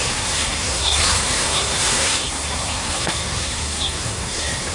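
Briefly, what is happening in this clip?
Small birds chirping outdoors in runs of short, high calls through the tent walls, with soft rustles of nylon down sleeping bags as the two campers move in them.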